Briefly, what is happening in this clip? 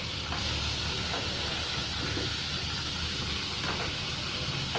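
Wild betel (lá lốt) leaf rolls of minced snake meat, on bamboo skewers, shallow-frying in a pan of hot oil: a steady sizzle with scattered small pops.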